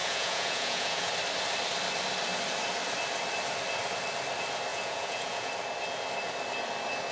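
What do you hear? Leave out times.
O-gauge model trains running on three-rail track, a steady rolling whir of wheels and motors.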